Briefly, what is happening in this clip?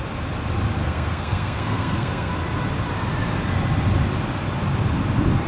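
Urban night ambience: a steady low hum of distant traffic.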